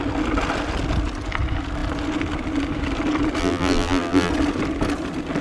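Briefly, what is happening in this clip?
Mountain bike rolling down a rocky dirt trail: tyres crunching over loose stones and the bike rattling and knocking over bumps, over a steady buzzing drone, with wind rumble on the chest-mounted camera's microphone.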